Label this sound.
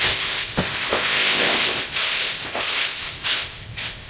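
card packaging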